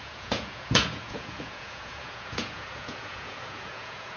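Hollow knocks and thumps of a big latex balloon being batted and bumped about. The loudest comes about half a second in, with a few lighter knocks after.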